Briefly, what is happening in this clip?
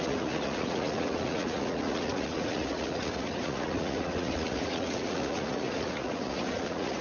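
Steady rain, an even wash of noise with no breaks.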